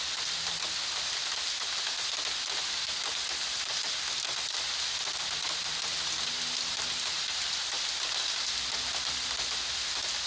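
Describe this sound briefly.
Steady rain falling: an even hiss, with many close drops ticking sharply and irregularly on nearby surfaces.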